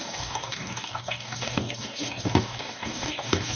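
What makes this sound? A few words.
running water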